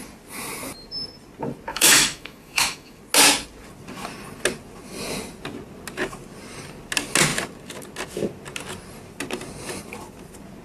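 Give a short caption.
Handling noise from opening an electrical panel: a screwdriver on the screws and the plastic cover being taken off.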